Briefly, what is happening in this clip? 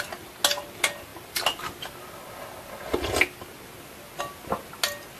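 Chopsticks and a spoon clicking and scraping lightly and irregularly against a bowl while the last of the ramen is eaten, some clicks with a short ring.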